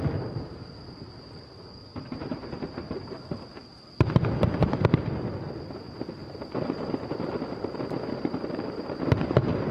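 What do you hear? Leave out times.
Aerial firework shells bursting. There are separate booms that ring out and fade.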